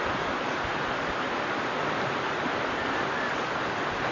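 Shallow creek water running over stones, a steady rush.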